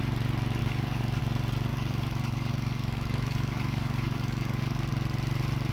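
The McLane edger's 3 hp Briggs & Stratton side-shaft engine running at a steady speed, with fresh oil in the crankcase.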